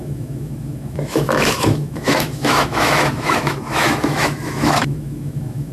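Cardboard gaming-mouse box being opened by hand, its sleeve sliding and scraping off the plastic inner tray. A run of rubbing and scraping strokes starts about a second in and stops a little before the end, loudest at the start.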